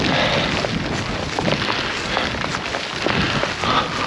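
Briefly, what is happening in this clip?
Wind rushing over the microphone in a steady haze of noise.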